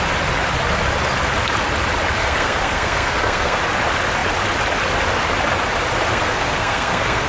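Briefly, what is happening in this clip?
Steady trickle of running water, like a gentle stream, with a couple of faint ticks.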